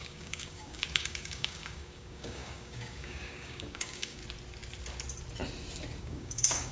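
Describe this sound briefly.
Aluminium lid of an electric UFO burger press being lowered and clamped down onto a filled bun, giving scattered clicks and light metal clanks from the lid and its locking handle.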